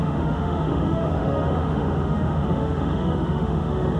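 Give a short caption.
Steady low rumble of a moving car's engine and tyres, heard from inside the car.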